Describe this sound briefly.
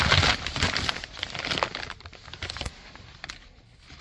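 Plastic packaging crinkling and rustling as it is handled, in two spells.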